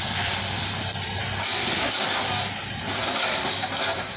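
Hydraulic excavator's diesel engine running with a steady low drone, with a few sharp cracks or knocks from the machine working, about a second apart.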